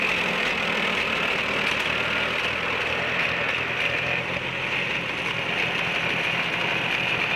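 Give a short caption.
Allis-Chalmers WD45 tractor engine running steadily as the tractor drives slowly.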